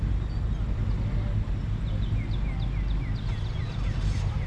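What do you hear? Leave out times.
Outdoor ambience with a steady low rumble.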